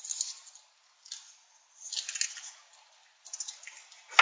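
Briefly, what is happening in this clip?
A small leather sheath and a Victorinox Classic SD pocketknife handled in the hand, with short bursts of leather rubbing and scraping as the knife is drawn from the sheath.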